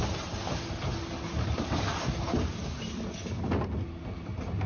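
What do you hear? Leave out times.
Dennis Elite 6 twin-pack refuse truck running as its Terberg bin lifters raise and tip wheelie bins into the body.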